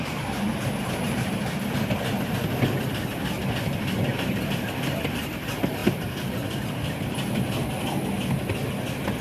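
Steam-hauled narrow-gauge train running, heard from inside a carriage: a steady rumble of wheels on rail with light clickety-clack.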